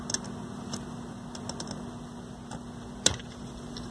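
Small metallic clicks and ticks of pliers working a wire-wrapped lead loose from a terminal post on a circuit board, with one sharper click about three seconds in, over a faint steady hum.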